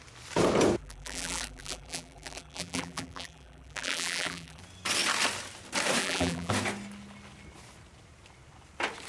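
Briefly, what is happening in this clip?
Work with paper bags of concrete mix.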